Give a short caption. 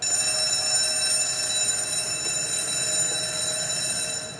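A twin-bell mechanical alarm clock ringing loudly.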